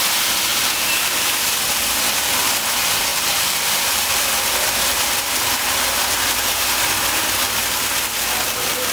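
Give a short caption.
Moong dal dosa batter sizzling on a hot cast-iron dosa griddle.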